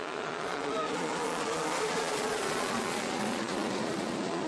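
Several RaceSaver sprint cars' 305 small-block V8 engines running together around a dirt oval. Their pitch drifts slowly up and down.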